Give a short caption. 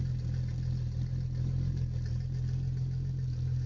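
Mercury 225 EFI four-stroke outboard motor running steadily at idle.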